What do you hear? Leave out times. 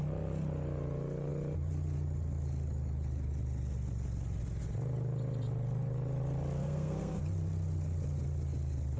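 Yamaha MT-07's 689 cc parallel-twin engine and exhaust under way in city riding: the revs climb in each gear and drop sharply at each shift, over and over, with a few lifts of the throttle between.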